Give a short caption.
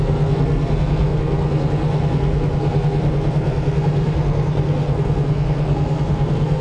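Semi truck's diesel engine running steadily at highway cruise, heard from inside the cab as a constant low drone with road noise over it.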